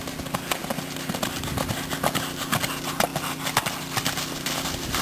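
Hoofbeats of a horse cantering loose over the dirt footing of an arena, a fast irregular run of dull thuds.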